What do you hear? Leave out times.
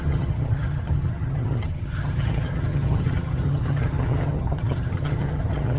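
Mountain bike descending a rough enduro trail: wind buffeting the action camera's microphone over a steady low rumble of tyres and frame, with a few sharp knocks and rattles from bumps.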